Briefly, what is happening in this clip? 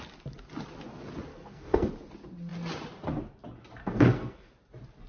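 Unpacking a cardboard box: plastic bags and paper packing rustling and crinkling as parts are pulled about.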